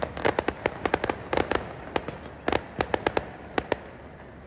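Fireworks going off in a rapid, irregular string of sharp cracks, several a second, thinning out and stopping about four seconds in.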